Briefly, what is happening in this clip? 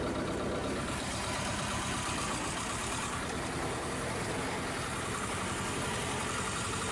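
Władimirec T-25 tractor's two-cylinder air-cooled diesel running steadily as the tractor drives along, heard from the open, cabless driver's seat.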